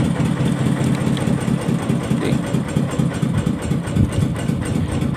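An engine on a small fishing boat running steadily at an even low hum, with no change in speed.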